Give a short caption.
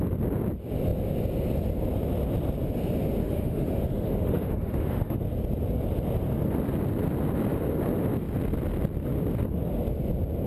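Wind from the paraglider's airspeed buffeting the action camera's microphone: a loud, steady low rumble that hardly varies.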